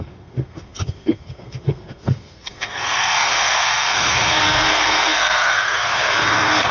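Heat gun switched on about two and a half seconds in, blowing steadily for about four seconds and then cut off, worked over freshly poured epoxy resin to pop surface bubbles. Before it come a few light knocks and clicks of handling.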